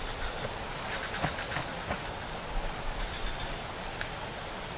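Steady high-pitched chorus of insects droning without a break, with a few faint clicks about a second in.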